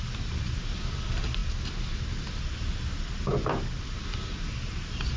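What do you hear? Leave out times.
Scattered sharp clicks and taps of plastic and small metal parts as a new air-cleaner bracket is fitted by hand onto a Ryobi string trimmer's carburettor, over a steady low rumble.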